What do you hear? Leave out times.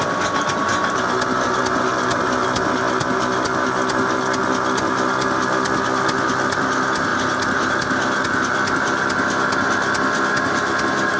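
Old stationary diesel engine with a large flywheel running steadily just after a cold start, with a rapid mechanical clatter.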